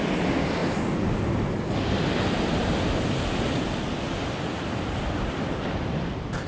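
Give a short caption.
Surf breaking and washing over rocks at the foot of a seawall, a steady rush that swells and eases as the waves come in.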